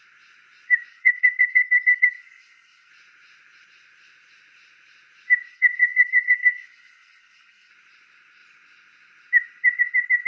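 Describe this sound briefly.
Golden babbler singing.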